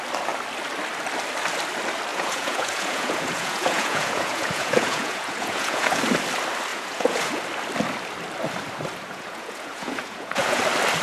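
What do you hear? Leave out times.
Horses wading across a shallow, rocky river.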